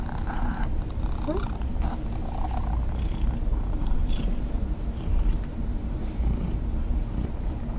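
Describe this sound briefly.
Domestic cat purring steadily while it is stroked and its ears are rubbed, with soft rustling of fur under the hands.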